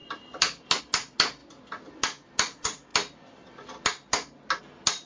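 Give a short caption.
A hammer striking a wood chisel cut into a wooden workpiece clamped in a bench vise.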